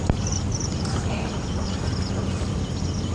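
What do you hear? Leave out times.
Insects chirping in a fast, even, high-pitched pattern over a low steady hum.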